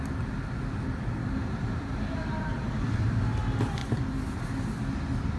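A steady low background rumble, with a few faint ticks from an embroidery needle and cotton thread being drawn through fabric stretched in a hoop during satin stitch.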